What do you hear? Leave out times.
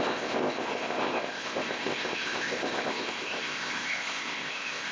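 Coal train's gondola cars rolling past: a steady rumble of steel wheels on rail with repeated clickety-clack over the rail joints, swelling louder a few times as trucks pass.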